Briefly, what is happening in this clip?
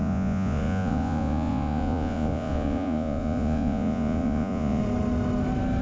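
Brushless motors and propellers of an Armattan Rooster FPV freestyle quadcopter whining in flight, picked up by its onboard camera. The pitch rises and falls as the throttle changes through rolls and flips.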